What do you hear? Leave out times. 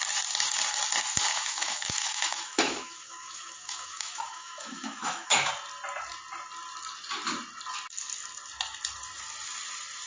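Tempering for coconut chutney sizzling and crackling in a small pan: curry leaves in hot coconut oil with mustard seeds, urad dal and dried red chillies, with a few spoon clinks against the pan.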